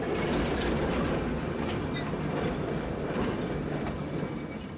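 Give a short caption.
Diesel-hauled train rolling past, its wheels clicking over the rail joints and a thin steady squeal from the wheels, growing louder as it comes closer.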